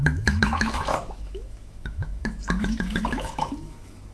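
Wine being poured from a bottle into a glass, in two spells about a second apart.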